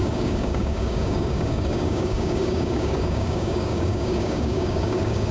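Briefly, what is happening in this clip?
Steady rush of air streaming over a Duo Discus two-seat glider in flight, heard inside the cockpit: an even, unbroken noise with no engine.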